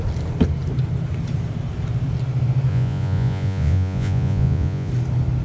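Electric drive motors of a remote-control beach fishing cart running with a steady low hum, with a sharp click a little under half a second in.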